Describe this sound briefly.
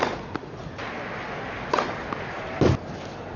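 Tennis serves.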